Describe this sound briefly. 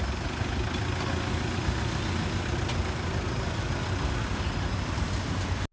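Steady low rumble of street traffic.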